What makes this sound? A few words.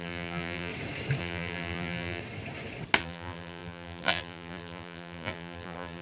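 hand tool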